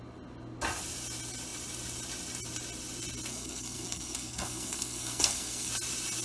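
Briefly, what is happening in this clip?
Raw ground beef sizzling in a hot pan.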